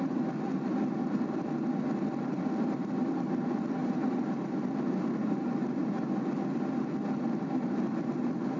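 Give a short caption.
Steady drone of a jet airliner's engines and rushing air heard inside the passenger cabin in cruise, with a constant higher hum running through it.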